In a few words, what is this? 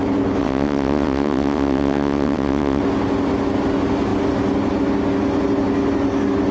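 diesel locomotive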